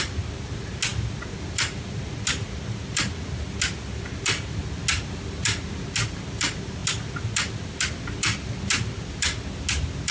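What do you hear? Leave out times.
Relays in a homebuilt relay computer's sequencer clicking as it is clocked through, each click a sharp, dry snap.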